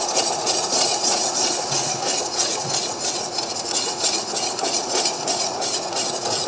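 Wire whisk stirring a boiling sauce in a metal pan, faintly scraping the metal, as a cornstarch slurry is whisked in to thicken the sauce.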